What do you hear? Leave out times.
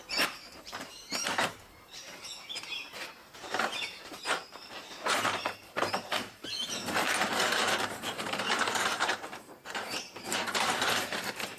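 Wooden shop carts rolling on swivel casters across a concrete floor, the wheels squeaking, with scattered knocks and clunks as drop-down caster pedals are stepped on and the carts are pushed into place.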